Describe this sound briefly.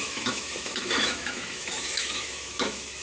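Washed rice and moong dal sizzling in hot fried masala in a pressure cooker, with a steady hiss.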